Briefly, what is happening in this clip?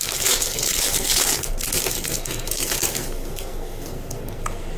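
Foil wrapper of a 2021 Panini Prizm football card pack being torn open and crinkled by hand.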